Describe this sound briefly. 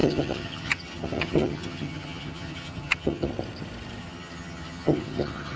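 A battery-powered Thomas & Friends Trackmaster toy train running around its plastic track, its motor whirring, with many short sharp clicks scattered throughout.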